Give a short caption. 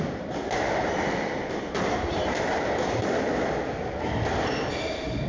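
Squash rally.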